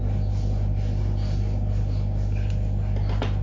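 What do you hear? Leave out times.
A steady low hum, with a few faint ticks and rustles of wires and small metal parts being handled.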